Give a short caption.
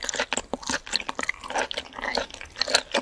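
Close-miked chewing of whole octopus tentacles in red sauce: a steady run of wet, sticky chewing clicks and mouth sounds.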